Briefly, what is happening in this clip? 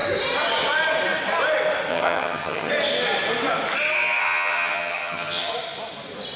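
Basketball gym sounds echoing in a large hall: indistinct shouting and talk from players and spectators, a basketball bouncing on the hardwood, and short high sneaker squeaks on the court floor.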